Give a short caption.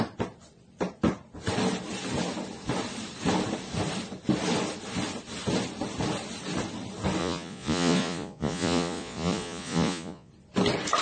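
Paper cups being tapped down and slid around on a cardboard box.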